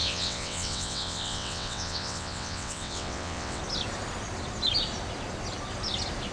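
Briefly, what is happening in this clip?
Birds chirping and singing in short, scattered calls over a low, steady rumble of background noise.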